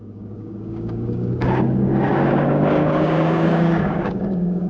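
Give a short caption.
A 2001 Jeep Wrangler TJ's 4.0-litre straight-six engine heard from inside the cab as it drives off under throttle.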